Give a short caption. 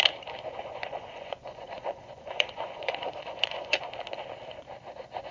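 Thin wire pick scratching and ticking against the rotors inside an EVVA MCS magnetic rotor lock, heard amplified: a steady fine scraping full of tiny clicks.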